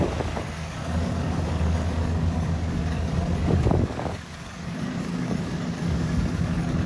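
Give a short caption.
Diesel engine of a crawler rice combine harvester running steadily while harvesting, a constant low hum with mechanical clatter over it. The sound dips briefly a few times.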